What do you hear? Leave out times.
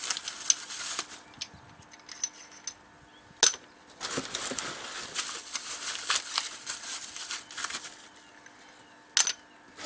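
Plastic wrapping and bubble wrap crinkling and rustling, with cardboard box flaps handled, as suspension parts are unpacked. It comes in three long stretches with quieter gaps, and a few sharp clicks or knocks fall between them.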